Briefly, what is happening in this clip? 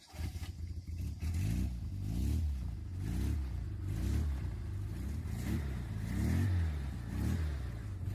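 Shifty 900 motorcycle's Fiat 127 four-cylinder car engine being revved over and over.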